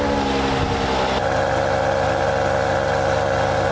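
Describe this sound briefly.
Ferrari 599 GTO's V12 on straight-piped exhaust, very loud.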